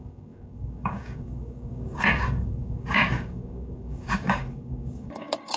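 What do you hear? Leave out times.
Chef's knife cutting tomatoes on a bamboo cutting board.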